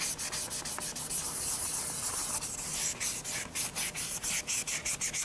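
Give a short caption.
Hand sanding with a fine P1000-grit 3M flexible abrasive sheet, backed by the fingertips, on the urethane finish of a guitar neck.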